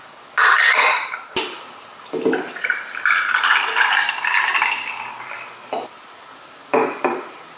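Aluminium drink can cracked open by its ring-pull about half a second in. Then the drink is poured over ice cubes in a glass, followed by a couple of short knocks near the end.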